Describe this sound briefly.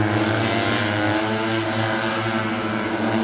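Four mini speedway bikes racing a heat together, their engines running hard with the pitch repeatedly rising and falling as the riders open the throttle on the straights and ease off into the bends.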